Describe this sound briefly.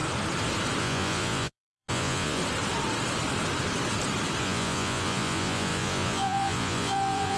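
Heavy rushing water of a flooded, muddy waterfall torrent: a loud, steady wash of noise.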